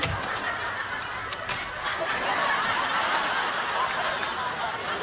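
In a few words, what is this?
audience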